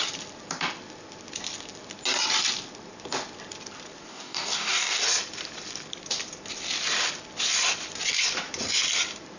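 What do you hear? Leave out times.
Metal tongs tossing roasted courgette slices, green beans and halloumi in a frying pan: irregular scrapes and clinks of the tongs against the pan.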